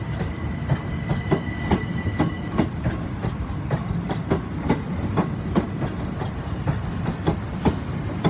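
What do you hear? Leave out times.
Two coupled Class 377 Electrostar electric multiple units pulling out of the station.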